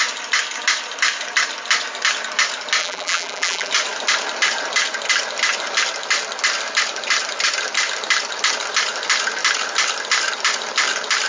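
Tarot Stirling engine running under a burner flame and driving a Wilesco toy drop hammer by belt: a regular clicking, two or three a second, over a steady hiss.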